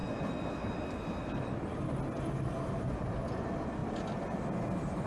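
Low-floor Alstom Citadis tram passing close by: a steady rumble of wheels and running gear on rail, with a thin high whine that fades out about two seconds in.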